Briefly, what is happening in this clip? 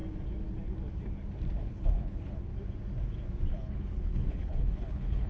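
1959 Chevrolet Bel Air's engine running while driving, heard from inside the car with a deep rumble throughout.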